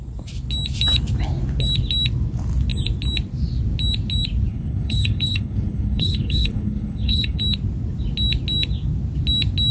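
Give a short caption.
A drone remote controller's return-to-home warning: short high beeps in pairs, repeating steadily as the critically low-battery DJI Air 2S flies itself home. A low rumble of wind and handling noise runs underneath.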